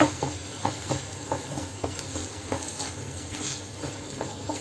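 Silicone spatula stirring sliced onion and capsicum in a sauce in a nonstick frying pan: soft, irregular taps and scrapes about three a second over a faint sizzle.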